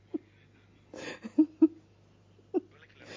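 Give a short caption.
A woman's voice in short, scattered sounds with gaps between them, over a steady low hum.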